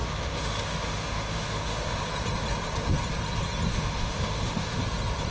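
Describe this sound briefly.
KS Group mini combine harvester running under load while cutting and threshing wheat: a steady engine drone with a constant mechanical whine and fast, fine ticking from the working machinery.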